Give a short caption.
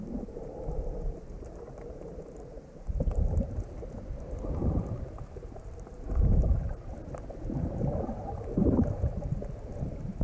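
Muffled low rumble and swishing of water heard through a camera held underwater. It swells and fades irregularly.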